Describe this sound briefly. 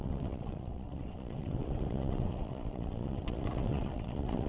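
Mountain bike descending a dirt singletrack at speed: a loud, steady rumble of wind on the camera microphone and tyres over the dirt, with scattered sharp clicks and rattles from the bike over bumps.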